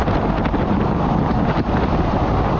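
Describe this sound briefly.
Seat Ibiza 6L 1.9 TDI diesel under power, its exhaust silencers removed so it runs through a single straight pipe, giving a loud, steady exhaust note that echoes off tunnel walls. Mixed with road and wind noise from the cars.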